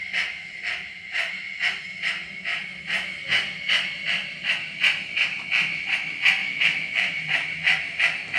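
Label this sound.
model locomotive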